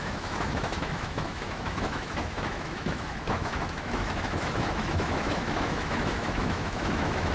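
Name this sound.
hail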